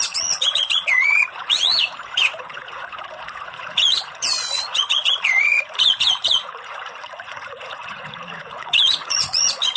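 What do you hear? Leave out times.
Orange-headed thrush (anis merah) singing in loud bursts of rapid, high phrases with rising and falling whistles, over a steady rush of flowing water.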